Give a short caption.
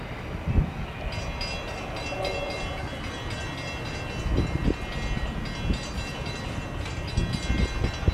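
Passenger train rolling past: a steady low rumble with irregular knocks from the wheels, and thin high whining tones above it.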